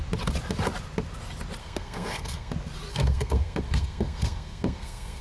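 Hand squeegee rubbing and scraping in short strokes across wet window tint film on the rear glass, pressing the film into place, with scattered light knocks and taps, busiest about three to five seconds in.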